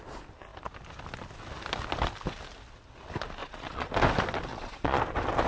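Footsteps crunching in snow, a few heavy steps growing louder in the second half, with small crackles before them.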